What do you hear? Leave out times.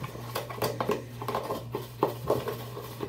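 A makeup brush stirring a thick flour-and-water paste in a plastic cup, scraping and tapping against the cup's side in quick, irregular clicks.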